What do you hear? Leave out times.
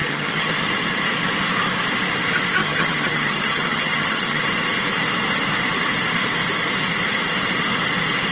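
Steady hiss of air blowing out of a car's dashboard air vent.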